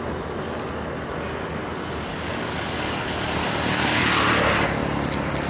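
Steady engine hum and road noise from a moving vehicle. About three and a half seconds in, a motorcycle passes close by, swelling to the loudest sound and then fading back into the road noise.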